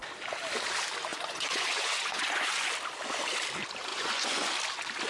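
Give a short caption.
Muddy shallow pond water splashing and sloshing as a person wades and gropes by hand for fish, with irregular splashes.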